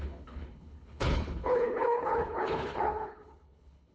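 A dog barking at feeding time: a sudden loud bang about a second in, then a rapid run of barks lasting about two seconds.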